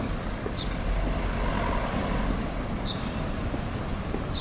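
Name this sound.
bird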